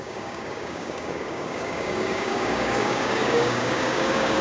Porto, Rue Alexandro Herculano - homeless chant
a homeless man chanting in front of a cafe. buses leaving and arriving at the bus depot nearby.
Porto, Portugal, 30 September 2013